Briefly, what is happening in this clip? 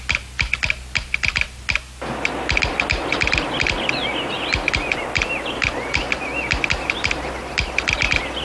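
Telegraph instrument clicking out a Morse code message on the line, in rapid runs of sharp clicks broken by short pauses.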